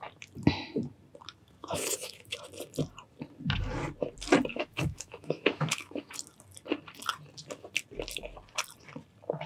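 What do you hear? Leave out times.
A person eating close to the microphone, chewing and biting mouthfuls of food, with many short, irregular clicks throughout.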